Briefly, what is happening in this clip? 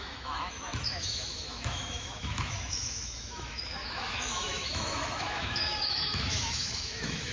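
A basketball bouncing on a hardwood gym floor during play, with indistinct voices of players and onlookers echoing in the large hall.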